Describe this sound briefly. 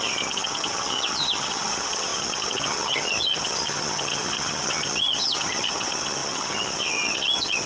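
A steady, high-pitched drone of an insect chorus.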